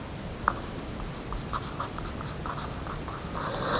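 A pen writing on paper: a run of faint, short strokes as figures and symbols are written out, with a small tap just under a second in.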